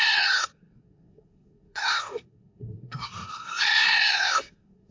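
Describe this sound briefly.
Red fox screaming: about five drawn-out high-pitched calls that drop in pitch at their ends.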